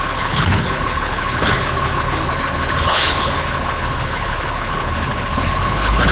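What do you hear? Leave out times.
Iveco Acco garbage truck running at idle while its automated side-loader arm lifts and empties wheelie bins, with a steady whine under the engine. There are several sharp bangs of bins and the arm against the body, and short air-brake hisses.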